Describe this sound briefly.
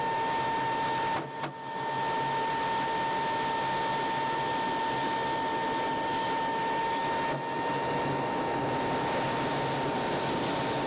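Engine and propeller of a single-engine aerobatic plane in flight, heard from inside the cockpit.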